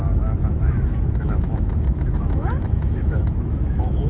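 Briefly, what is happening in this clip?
Steady low rumble inside an Airbus A350 cabin on the ground after landing, with indistinct passenger voices murmuring over it.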